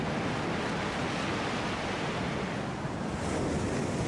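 Qiantang River tidal bore surging and breaking against the riverbank: a steady, loud rush of churning water.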